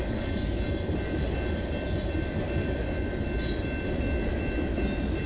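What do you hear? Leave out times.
CN freight train of tank cars and covered hopper cars rolling past at a level crossing: a steady heavy rumble of steel wheels on rail with irregular clacks, and a few faint steady high tones over it.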